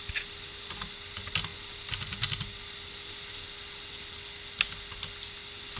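Slow, irregular keystrokes on an HP laptop keyboard as a command is typed one key at a time: separate key clicks with pauses between them, over a steady faint hum.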